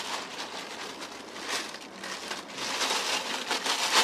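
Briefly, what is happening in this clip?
Hands rubbing coarse salt into raw pork ribs to dry-cure them.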